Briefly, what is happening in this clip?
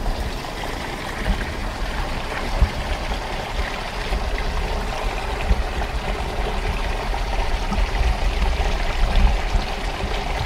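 Water of a small stream running steadily, with occasional low thumps.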